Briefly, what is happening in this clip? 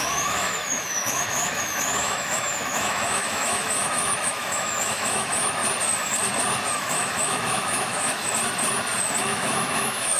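Tatra 813 8x8 truck's diesel engine working hard on a climb.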